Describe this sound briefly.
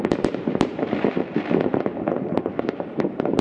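Many fireworks going off at once: a dense, unbroken run of overlapping bangs and crackling from aerial shells and firecrackers.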